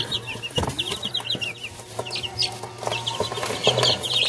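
Baby chicks peeping in a brooder: many short, high cheeps in quick succession, over a faint steady low hum, with a soft knock about a second in and another near the end.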